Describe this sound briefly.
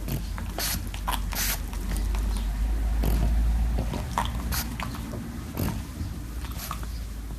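Two pugs licking and nibbling at each other's muzzles.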